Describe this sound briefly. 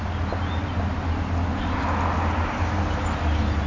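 Honey bees buzzing around blossoms as a low, steady hum, with short high-pitched bird chirps scattered throughout.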